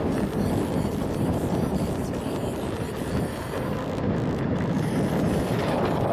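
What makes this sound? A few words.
wind noise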